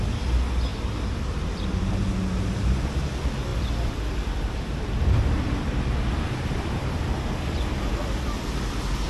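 City street ambience: a steady hiss of traffic with a low rumble underneath, and a few soft low thumps.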